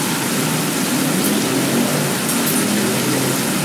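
Golden, cooked tempe fritters coated in shredded wonton skin sizzling steadily in hot oil in a frying pan, with a few sharp crackles about one and a half and two and a half seconds in.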